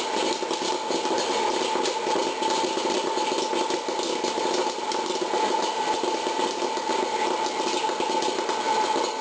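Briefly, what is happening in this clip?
Hot-air popcorn popper running: its fan blows steadily with a constant whine, while kernels pop rapidly and the popped corn is blown out into a metal bowl.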